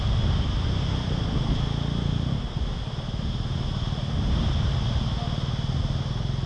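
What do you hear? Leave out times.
BMW GS adventure motorcycle's boxer-twin engine working through a flooded creek crossing, its revs rising and falling in several swells.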